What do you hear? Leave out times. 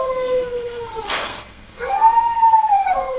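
Recorded dog howls played from a laptop's speakers: three long howls, each sliding downward in pitch.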